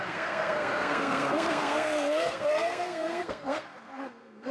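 Porsche 911 GT3 rally car's flat-six engine at high revs, its pitch wavering as the throttle is worked. About three and a half seconds in the engine lifts off and goes quieter, with short revs rising and falling near the end.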